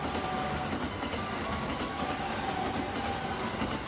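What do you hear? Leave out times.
Electric commuter train running past on the line below, a steady rumble of wheels on rail.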